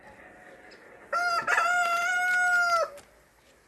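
A rooster crowing once, a short opening note and then a long held note, lasting nearly two seconds, over the faint steady hum of honeybees at the open hive.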